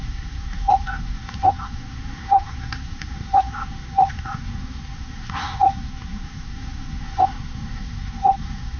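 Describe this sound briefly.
Cordless phone handset keypad tones as a number is dialed, one short two-tone beep per button press. About ten presses are spaced out.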